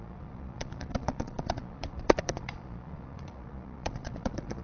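Typing on a computer keyboard: two runs of quick key clicks with a pause of about a second and a half between them, over a low steady hum.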